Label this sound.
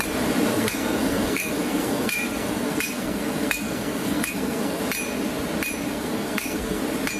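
hammer on anvil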